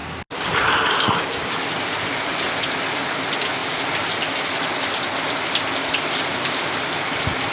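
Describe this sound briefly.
Heavy rain falling steadily, a dense hiss with many scattered drops, over floodwater running along the street.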